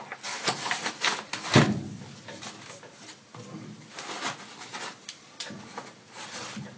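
Hand staple gun firing staples through sarking into a timber wall frame: several sharp clacks, the loudest about one and a half seconds in, with the sarking sheet rustling as it is held and smoothed between them.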